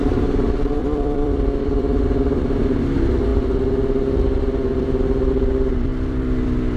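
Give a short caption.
Kawasaki Ninja ZX-10R's inline-four engine, heard from the rider's seat while riding. The revs climb slowly and drop sharply several times over a low wind rumble.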